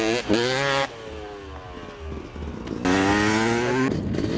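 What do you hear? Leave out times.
Motocross bike engines revving hard, their pitch climbing steeply on the run-up to a jump ramp. This happens several times, each rise breaking off abruptly.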